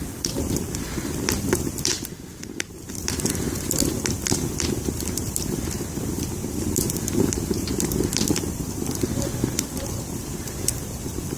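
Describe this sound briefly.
Kiln-dried kindling burning briskly in a fire pit, crackling with sharp, irregular pops over a low, steady flame noise.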